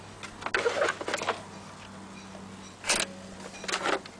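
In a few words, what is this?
sewing machine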